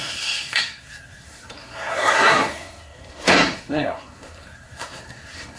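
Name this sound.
plastic pipes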